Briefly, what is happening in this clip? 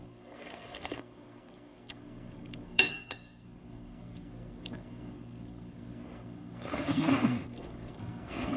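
A person eating instant ramen with potato slices from a ceramic bowl: metal chopsticks click against the bowl.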